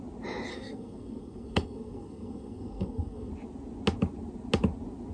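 A handful of irregular keystrokes on a laptop keyboard, single sharp clicks with some in quick pairs, over a low steady room hum.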